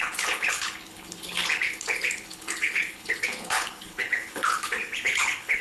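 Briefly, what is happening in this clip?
Indian runner ducklings peeping in rapid runs of short high calls with brief pauses, over light splashing of bathwater.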